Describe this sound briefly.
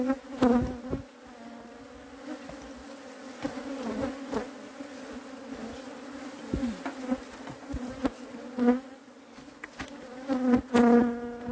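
Honeybees buzzing steadily around the hives.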